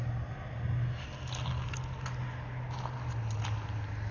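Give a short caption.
Low, steady engine drone of a BNSF diesel freight locomotive approaching in the distance, with a few faint clicks over it.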